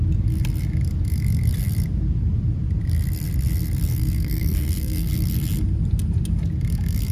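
Fast-flowing water of a rain-swollen stream rushing steadily, heard as a low, even rumble. Over it, high hissy scraping comes and goes twice: briefly about half a second in, then for about three seconds from the middle.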